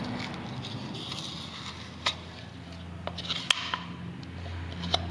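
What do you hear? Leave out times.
A metal spoon scrapes thick heavy cream out of a plastic tub into a plastic bowl, giving soft squishing with a few light clicks of the spoon against the plastic.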